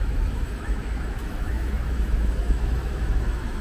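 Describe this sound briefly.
Busy city street traffic: cars and city buses passing, with a steady low rumble of engines and tyres.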